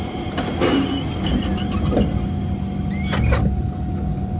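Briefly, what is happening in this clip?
Running sound of a Kawasaki C151 metro train heard from inside.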